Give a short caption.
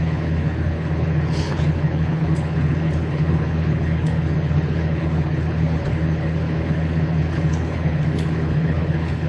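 A steady low machine hum, like a shop fan or heater running, with a few faint small clicks of hand work on a carburetor's throttle linkage.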